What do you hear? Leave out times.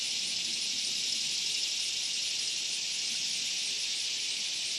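Insect chorus.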